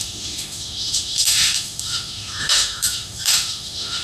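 Ghee sizzling faintly on a hot non-stick tawa, with a few sharp crackles and pops.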